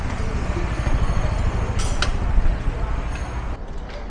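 Road traffic heard from a moving bike, with wind rumbling on the microphone and a brief high squeal about two seconds in.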